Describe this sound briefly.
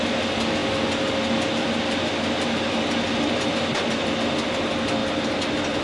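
Rhaetian Railway Ge 6/6 I 'Krokodil' electric locomotive standing with its electrical equipment and cooling blowers humming steadily.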